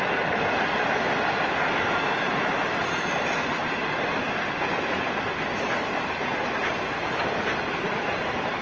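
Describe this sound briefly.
Freight train of grain hopper wagons rolling past: a steady rumble of steel wheels on the rails with scattered clicks as the wheels cross rail joints.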